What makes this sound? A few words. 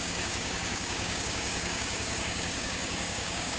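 circular saw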